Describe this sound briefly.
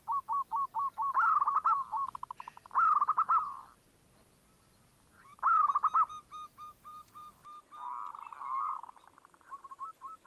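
Zebra dove (perkutut) cooing.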